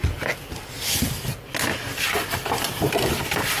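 A sheet of scrapbooking paper being handled and folded: a string of rustles and short taps, with a sharp crackle of the paper a little under two seconds in.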